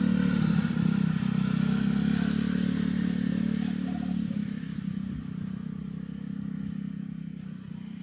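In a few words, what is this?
vehicle engine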